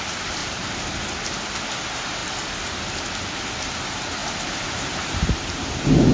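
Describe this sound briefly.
Steady heavy rain of a thunderstorm, an even hiss throughout.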